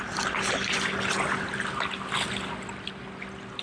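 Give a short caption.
Seawater lapping and washing against jetty rocks, with a steady low hum underneath.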